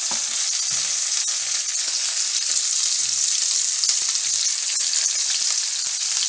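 Strips of bitter melon and bacon sizzling steadily in a hot frying pan, with a spatula scraping through them now and then.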